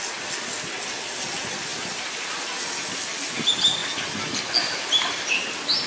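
Short, high-pitched animal chirps, about half a dozen, starting a little past halfway, over a steady hiss.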